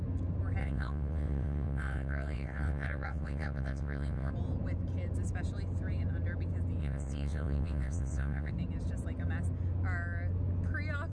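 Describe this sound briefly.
A woman talking inside a car cabin, over a steady low hum from the car.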